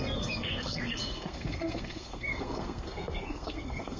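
Small songbirds chirping and twittering, many short calls and quick swoops scattered through. Footsteps crunch on gravel at first, fading out within the first second or two.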